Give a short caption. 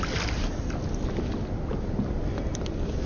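Wind buffeting the microphone with a steady low rumble on an open boat.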